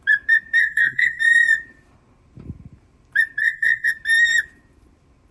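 Cockatiel whistling: two runs of quick notes on one pitch, each ending on a longer held note, with a third run starting near the end.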